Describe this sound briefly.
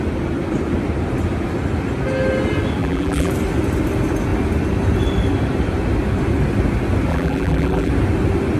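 Steady din of road traffic and construction machinery, with a steady droning tone throughout and a few brief sharp sounds.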